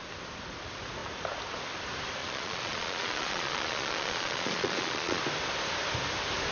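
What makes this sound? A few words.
ocean waves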